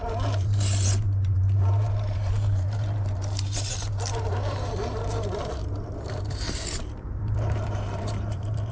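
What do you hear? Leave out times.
A 1/10-scale Traxxas TRX4 rock crawler with a Fusion SE 1800KV brushless motor running at crawling speed: a steady low motor and drivetrain hum that dips a few times as the throttle eases. Over it, the tyres and chassis scrape and click against the rock.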